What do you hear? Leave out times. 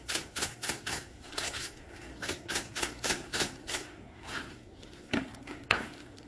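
Knife chopping on a cutting board.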